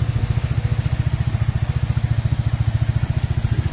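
Bajaj Dominar's single-cylinder engine idling steadily, with a fast, even exhaust beat.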